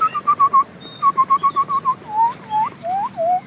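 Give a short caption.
Dog whimpering: a quick run of short, high whines.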